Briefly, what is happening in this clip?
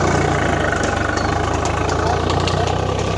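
Swaraj 742 FE tractor's three-cylinder diesel engine running steadily under load while pulling a cultivator through ploughed soil.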